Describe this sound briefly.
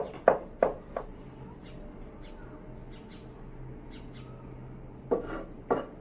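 Meat cleaver chopping raw chicken breast into mince on a wooden board.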